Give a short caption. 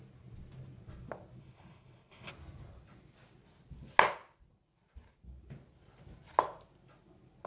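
Kitchen knife slicing a tomato on a wooden cutting board.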